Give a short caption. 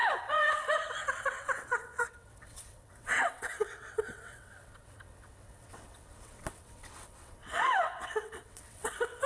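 A woman laughing in fits.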